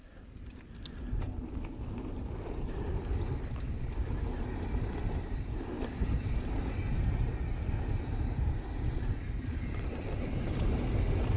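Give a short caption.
Mountain bike descending a dirt trail, heard through an action camera: wind rushing over the microphone along with tyres rolling on dirt and the bike rattling.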